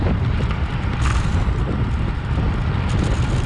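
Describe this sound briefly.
Wind rushing over the microphone of a camera carried on a bicycle ridden at speed: a steady, loud low rumble.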